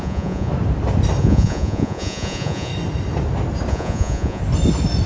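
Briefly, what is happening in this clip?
Freight train of double-stack container cars and piggyback trailer flatcars rolling across a steel truss bridge: a steady rumble of wheels on rail with high-pitched wheel squeals coming and going several times.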